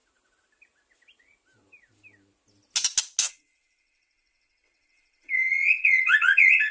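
A female white-rumped shama calling, of the kind used to bring a male into breeding condition. About three seconds in come three or four quick, harsh, scratchy notes. A second and a half later there is a rapid run of loud whistled notes sweeping up and down.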